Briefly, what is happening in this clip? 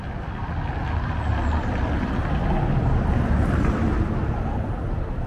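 A motor vehicle passing close by.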